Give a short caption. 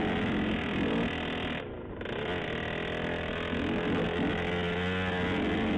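Dirt bike engine running continuously under throttle on a trail ride.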